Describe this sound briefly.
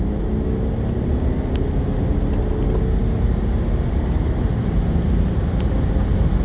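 Diesel car accelerating at full throttle, heard from inside the cabin.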